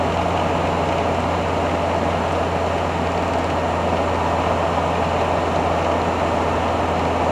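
Fiat Ducato–based 1985 Hobby 600 motorhome cruising at about 77 km/h: a steady low engine drone under even road and wind noise.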